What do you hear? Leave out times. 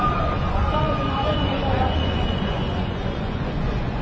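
Street ambience: a steady low rumble of road traffic, with indistinct voices in the background.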